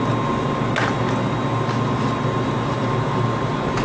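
One sharp click about half a second in and a few faint clicks near the end, over a faint steady hum: a small hand tool tapping against the metal and parts of an opened MacBook Pro as it is being taken apart.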